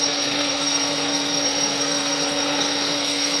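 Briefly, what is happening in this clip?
Turbine engine running with a steady whine over a rushing noise.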